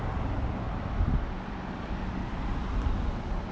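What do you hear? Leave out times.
Road traffic.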